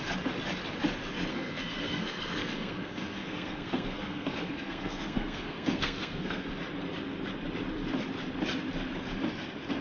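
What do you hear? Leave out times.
S.N.C.F. 'Pacific' No. 231 K 45, a four-cylinder compound steam locomotive, starting a passenger train.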